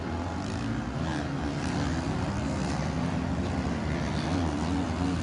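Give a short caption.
A pack of motocross bikes running through a corner, several engines revving at once, their pitch rising and falling as the riders get on and off the throttle.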